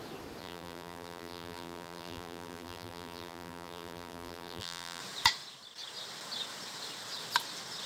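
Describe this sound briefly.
Serrated kitchen knife chopping on a wooden cutting board, first through garlic cloves and later through an onion, each stroke a sharp tap of the blade on the board.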